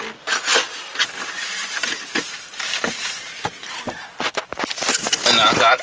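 Cardboard pizza box and paper being handled: an irregular run of rubbing, scraping and small clicks.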